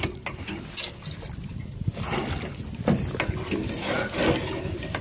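Water splashing and sloshing at the side of a small aluminium boat as a landing net is worked through it, with a few sharp knocks of gear against the boat.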